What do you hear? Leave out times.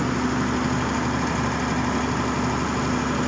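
Bulldozer's diesel engine running steadily as the dozer moves across muddy ground.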